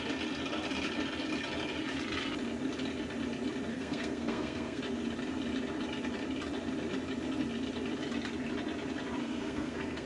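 Oxy-fuel brazing torch flame hissing steadily while brazing a leak on a refrigeration evaporator coil's copper tubing.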